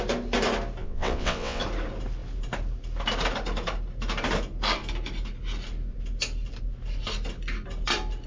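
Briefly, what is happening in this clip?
Irregular metallic clinks, knocks and rattles as stainless-steel panels, frame pieces and pipe fittings of a La Marzocco GB5 espresso machine are handled and taken apart, over a steady low hum.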